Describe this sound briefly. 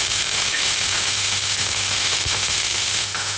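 Small onions sizzling and frying in a pan, stirred now and then.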